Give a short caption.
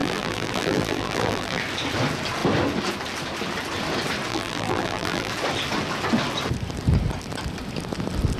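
Large hail and heavy rain pelting the vehicle and the ground: a dense, loud patter of many impacts, with sharper single hits standing out.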